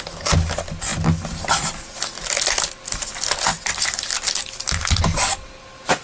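Cardboard trading-card hobby box being unwrapped and opened by hand: crinkling wrapper and rustling cardboard and packs, with a few dull knocks as the box is handled.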